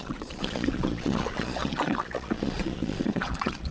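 Fishing kayak on choppy sea: water slapping against the plastic hull in many small, irregular knocks and splashes, over a low rumble of wind on the microphone.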